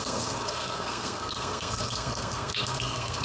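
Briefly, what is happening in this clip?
Kitchen tap running steadily into a stainless-steel sink, with spinach leaves being rinsed under the stream so the water splashes and patters off them in many small ticks.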